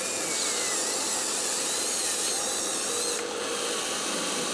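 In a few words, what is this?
RC model motor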